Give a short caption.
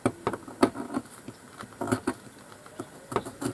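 Scalpel blade shaving a twig to cut a dip-pen nib.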